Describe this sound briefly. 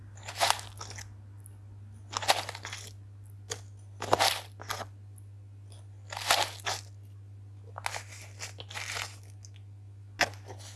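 A spoon scooping brown sugar out of a paper bag and tipping it into a Thermomix mixing bowl.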